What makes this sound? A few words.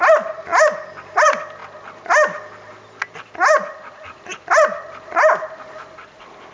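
dog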